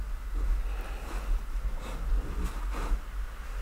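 Small wood lathe running with a steady low hum, while a micro turning tool scrapes faintly and intermittently at a spinning cherry handle.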